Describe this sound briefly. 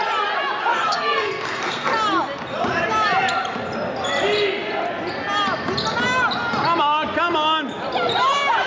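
Basketball being dribbled and bounced on a hardwood gym floor during play, under a steady din of players' and spectators' voices, echoing in the gym.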